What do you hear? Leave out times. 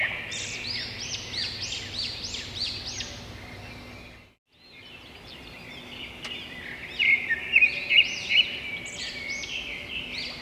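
Small birds chirping and twittering in dense, overlapping bursts of short high calls.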